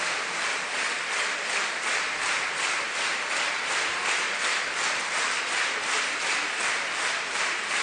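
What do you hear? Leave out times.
Concert hall audience applauding.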